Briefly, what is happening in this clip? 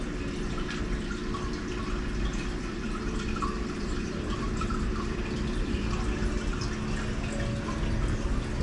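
Steady indoor room noise with a low hum and scattered faint ticks.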